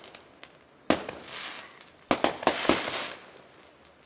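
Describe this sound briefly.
Aerial fireworks going off.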